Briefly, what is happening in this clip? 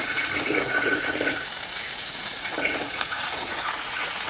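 Field mushrooms cooking on aluminium foil on a hot hob, a faint, steady sizzling hiss.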